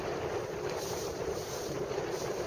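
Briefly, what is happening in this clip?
Strong wind buffeting the microphone over the wash of choppy water, steady and loud throughout.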